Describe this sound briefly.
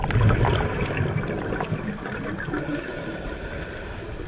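Underwater sound of a scuba diver's exhaled breath bubbling out of the regulator.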